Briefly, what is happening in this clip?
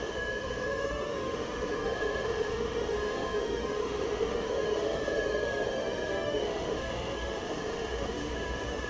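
Handheld heat gun blowing steadily over wet acrylic pour paint, a constant motor-and-fan noise with a steady whine, swelling a little at times as it is moved about.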